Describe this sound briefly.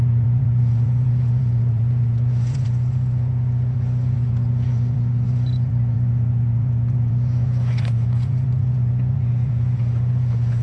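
A steady low hum that holds level throughout, with a few faint clicks.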